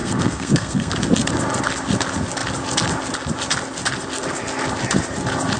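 A jogger's running footsteps, a quick steady rhythm of footfalls, heard through a hand-held phone that jostles with every stride.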